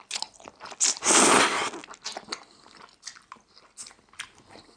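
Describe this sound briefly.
Close-miked eating of udon noodles.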